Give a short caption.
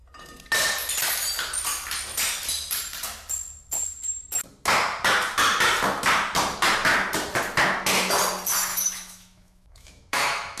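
Glass bottles and jars tumbling down tiled stairs, knocking against each step in quick runs of sharp clinks, with loud smashes as they break.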